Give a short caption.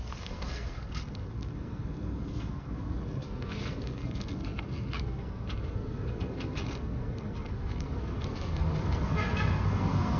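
Street traffic: a steady low rumble.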